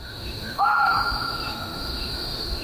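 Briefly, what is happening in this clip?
Night ambience of crickets chirring steadily.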